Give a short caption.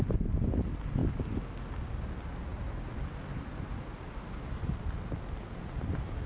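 Wind buffeting the microphone in gusts over the steady noise of street traffic below.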